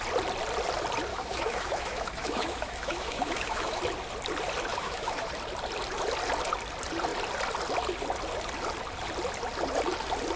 The Seine river is now large and alive, 140 km after the spring. This of fish river is very endearing, clear water, beautiful green trees. It's a bucolic place.